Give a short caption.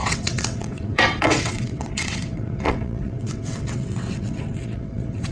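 Knife slicing through a green bell pepper over a plate: crisp crunching cutting strokes in short spells.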